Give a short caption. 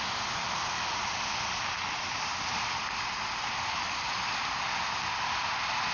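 Steady, loud hiss of steam venting from the top of the boiler of Milwaukee Road 261, a 4-8-4 Northern-type steam locomotive standing with steam up.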